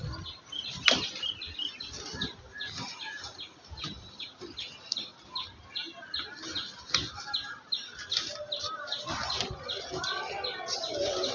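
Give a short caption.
Birds chirping in many short, quick calls.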